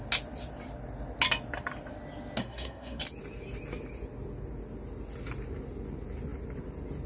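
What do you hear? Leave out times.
Insects chirring steadily at a high pitch.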